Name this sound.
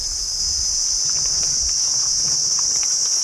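insects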